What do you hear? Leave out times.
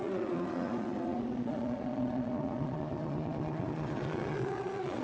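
Time-attack race car engines running hard on a circuit. The pitch climbs as they rev up through each gear and drops sharply at every shift or lift, and several engines overlap at times.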